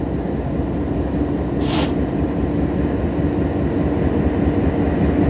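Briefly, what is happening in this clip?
Diesel freight locomotives at the head of a long covered-hopper train approaching and passing.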